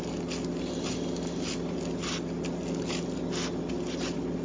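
Gloved hands patting and pressing raw ground-beef meatloaf mixture down into a metal loaf pan: soft, irregular squishing pats a few times a second, over a steady low hum.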